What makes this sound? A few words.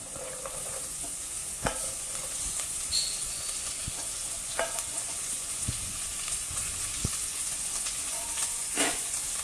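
frying food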